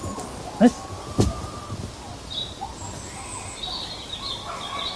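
A short cry and a sharp knock about a second in, then small birds chirping in thin, high calls through the second half.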